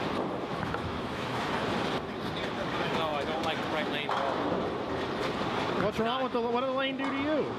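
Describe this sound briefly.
Busy bowling-alley din: bowling balls rolling down the lanes in a continuous rumble, with a handful of sharp crashes of pins and a murmur of crowd chatter underneath.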